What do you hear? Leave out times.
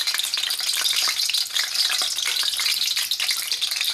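Cooking oil sizzling and crackling in a karahi as spoonfuls of ghee drop in and melt, a steady dense crackle.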